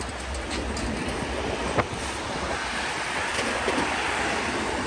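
Busy city street ambience: a steady low rumble under a wash of street noise, with one sharp click about two seconds in.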